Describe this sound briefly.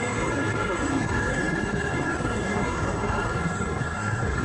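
Aérospatiale Gazelle helicopter's turboshaft engine and rotors heard from inside the cockpit as it lands.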